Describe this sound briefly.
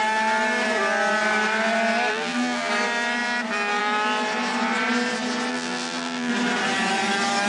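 Several racing 50cc two-stroke scooter engines revving hard, their pitch rising and falling over and over as the riders shut off for corners and accelerate out. A steady drone runs underneath.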